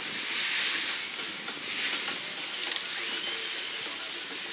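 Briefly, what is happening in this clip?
Skis hissing and scraping across snow as skiers turn through moguls.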